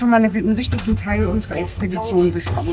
gotha, kjz big palais, im pavillon - donnerbuddys basteln
im außenpavillon am kinder- und jugendzentrum big palais beim basteln mit kleinen kindern. wir basteln donnerbuddys (zum film ted). kinderstimmen, betreuer, verkehr, passanten.
Gotha, Germany, 9 August, ~16:00